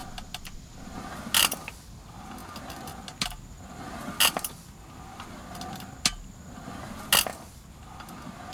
Rowing Machine With Hawk
From a session on the rowing machine outside with a Hawk in the backround.